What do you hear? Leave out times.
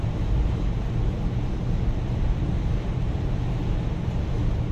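Steady engine drone and road rumble of a coach bus running at speed, with no change in pace.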